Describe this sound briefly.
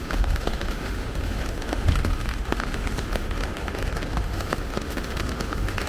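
Steady rain falling.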